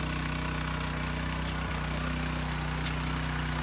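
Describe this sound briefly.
Small petrol engine of a walk-behind tiller running steadily as its tines churn a wet sand-and-cement mix.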